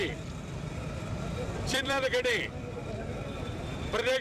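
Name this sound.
street traffic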